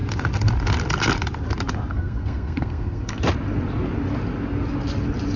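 Plastic snack packet crinkling in a hand for a second or two, with a sharp knock a little later, over a steady low rumble of background noise.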